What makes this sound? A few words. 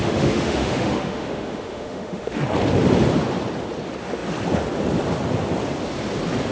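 sea waves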